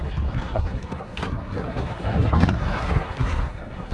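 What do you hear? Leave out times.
Wind buffeting the microphone on a moving kayak.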